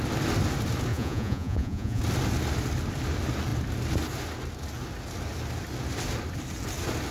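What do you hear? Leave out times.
Steady rumble and hiss of a car driving on a rain-soaked road in heavy rain, heard from inside the cabin: tyres running through water on the road.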